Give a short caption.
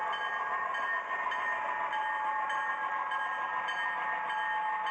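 O scale MTH Premier Conrail GP40 model diesel locomotive running, its onboard speaker playing diesel engine sounds over the rolling noise of its wheels on the track.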